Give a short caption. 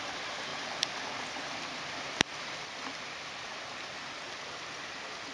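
Steady rushing of a flooded creek running high and fast.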